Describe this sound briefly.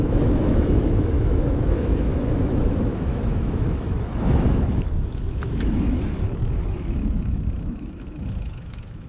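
Wind rushing over the microphone of a camera on a moving bike, a steady low buffeting.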